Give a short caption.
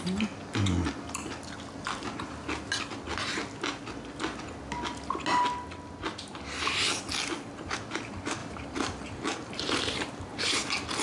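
Close-up eating sounds: crunchy chewing of raw young radish greens in bibimbap, slurping of cold cucumber soup, and spoons clinking on bowls, in irregular bursts over a steady low hum.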